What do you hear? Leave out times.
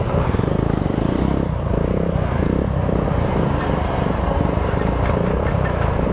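Motorcycle engine revving up and down over and over as its rear wheel spins in muddy river water, throwing up spray: the bike is bogged down and struggling to pull out.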